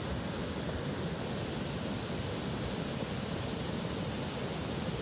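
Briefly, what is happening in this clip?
Debris flow in a mountain torrent: a steady rushing of muddy water and debris down the channel.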